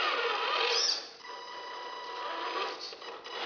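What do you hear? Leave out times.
Electric motor and gearbox of a Tamiya Ford F350 radio-controlled crawler truck whining as it is throttled over rubble, rising and falling in pitch.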